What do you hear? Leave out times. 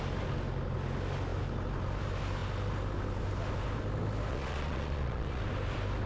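Engine of a wooden longtail boat running steadily at cruising speed, a low continuous rumble, with water rushing past the hull and the wake, and wind on the microphone.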